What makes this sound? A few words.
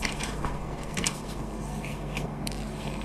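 paper wrapping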